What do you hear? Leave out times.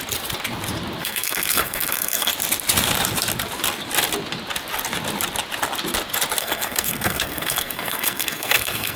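Thin bamboo strips clicking and crackling against each other as they are woven into a basket by hand.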